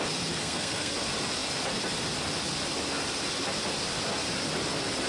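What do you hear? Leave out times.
CSX intermodal freight train's container and double-stack cars rolling steadily past, wheels running on the rails. Over it sits a steady loud hiss from an air leak on a stationary New England Central locomotive.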